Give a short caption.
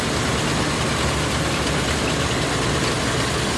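New Holland Clayson combine harvester running steadily as it cuts and threshes wheat, its diesel engine and machinery making a continuous drone.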